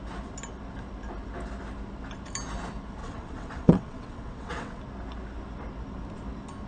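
Handling noise from an opened hard drive: light clicks and taps of its metal parts, with one sharp knock about four seconds in as the drive casing is turned over and set down, and a softer knock near the end.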